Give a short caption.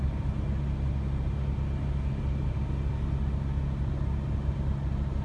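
Helicopter in steady flight, heard from inside the cabin: a constant low drone from the rotor and engine, with faint thin whining tones above it.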